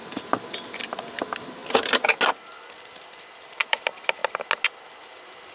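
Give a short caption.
Small steel parts of a disassembled bench grinder (bolts, nuts, washers and wheel flanges) clinking as they are handled and set down on a workbench.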